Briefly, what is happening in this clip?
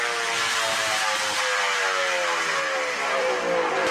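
Ski-Doo Blizzard's single-cylinder Rotax 277 two-stroke engine being blipped on the throttle again and again.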